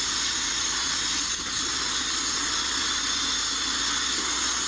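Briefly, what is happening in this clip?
Abrasive media-blasting nozzle running continuously: a loud, steady hiss of compressed air and grit striking the bare steel inside a Mk1 Ford Transit van body, stripping it back.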